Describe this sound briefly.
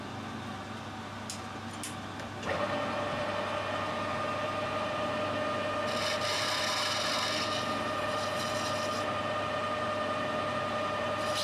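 Metal lathe running with a steady whine while a turning tool faces a small bronze part, the cut giving a rasping hiss.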